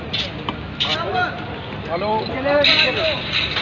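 People's voices talking in the background, with a few short clicks.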